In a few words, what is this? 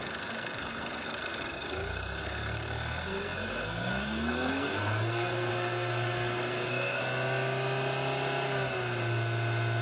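car engine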